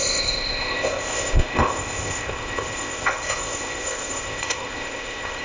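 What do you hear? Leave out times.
A wooden spatula stirring fine vermicelli as it roasts in ghee in an aluminium pot: scraping with irregular knocks against the pot over a faint steady sizzle.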